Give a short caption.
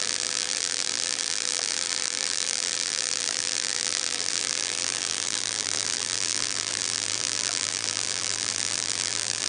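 Automatic MCB box clamping and screwing machine running steadily: an even hum made of several steady tones under a constant hiss.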